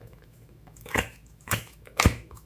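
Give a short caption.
Thick, sticky slime being kneaded, squeezed and stretched by hand, making a string of irregular short clicks and crackles.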